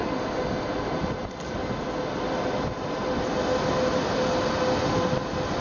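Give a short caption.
V250 high-speed electric trainset pulling away, its drive giving a steady whine that rises in pitch in steps as it gathers speed, over the running rumble of its wheels on the rails.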